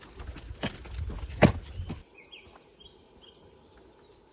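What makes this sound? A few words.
songbird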